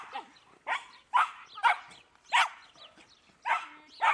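Dog barking repeatedly in quick, sharp barks, about seven in a row, as it runs an agility course.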